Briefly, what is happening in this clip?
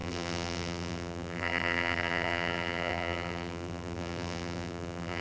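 A woman breathing slowly and audibly close to the microphone during a held yoga pose.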